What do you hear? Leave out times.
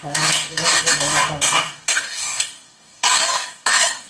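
Steel spoon scraping and clinking against the inside of a stainless steel bowl while scooping thick set curd out of it, in several bursts of strokes with short pauses between them.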